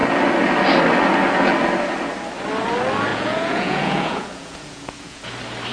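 Submarine periscope being lowered: a mechanical rush with a rising whine in its last second and a half, fading out about four and a half seconds in. A low steady hum follows.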